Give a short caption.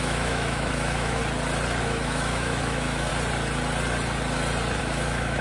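Tecumseh OHV 5 hp single-cylinder engine on a tiller catching and running steadily. It is running again after its carburetor was rebuilt.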